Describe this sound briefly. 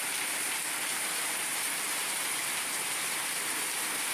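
Steady downpour of rain, a dense even hiss of drops striking wet pavement and paving stones.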